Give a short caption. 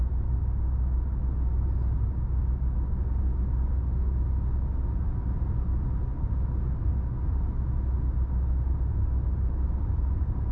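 Steady road noise of a car cruising, heard inside the cabin.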